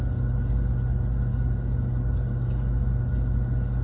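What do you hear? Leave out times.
Whirlpool refrigerator running: a steady low hum with no change.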